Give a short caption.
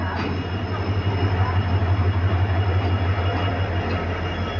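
Diesel-hauled passenger train pulling into a station platform.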